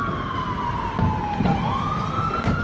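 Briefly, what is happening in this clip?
Fireworks going off in a steady string of sharp bangs over a low hum of city traffic.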